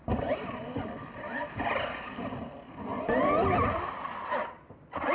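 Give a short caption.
An RC monster truck's motor whining as it is throttled hard, its pitch sweeping up and down.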